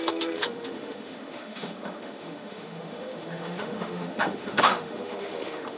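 A few short knocks and scrapes of precast cement and brick pieces being shifted into place on top of a masonry column, the sharpest knock just before the five-second mark.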